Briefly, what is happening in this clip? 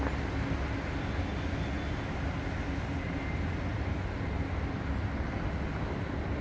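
Steady low rumble of city traffic heard from high above the street.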